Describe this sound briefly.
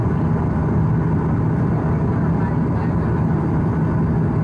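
Cabin noise of a Bombardier Q400 turboprop with its landing gear down on final approach: the steady drone of its Pratt & Whitney PW150A engines and propellers, with a strong constant low hum running through it.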